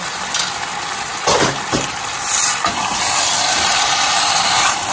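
Chicken pieces sizzling in hot oil in a steel pot as a spatula stirs them, with a few sharp knocks and scrapes of the spatula against the pot in the first three seconds.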